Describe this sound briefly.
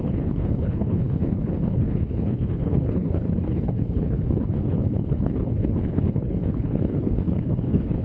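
A Jeep Rubicon driving along a gravel road, heard from a camera mounted on the hood: a steady low rumble of wind buffeting the microphone mixed with tyre and engine noise.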